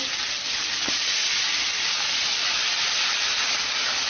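Water poured from a plastic bottle into a hot frying pan of seared chicken drumsticks, hissing and steaming steadily as it hits the hot oil. A single click about a second in.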